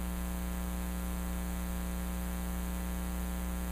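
Steady electrical mains hum, a low buzz with many evenly spaced overtones that holds unchanged throughout.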